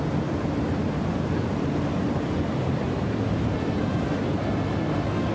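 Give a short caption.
Ocean surf breaking and washing up a flooded beach: a steady, unbroken rush of noise. The waves are larger than normal, raised by a hurricane swell.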